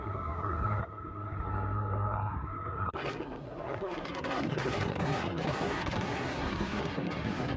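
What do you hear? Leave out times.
Motorcycle engine running under way, heard from a camera on the bike, its pitch falling as it slows and rising again as it accelerates.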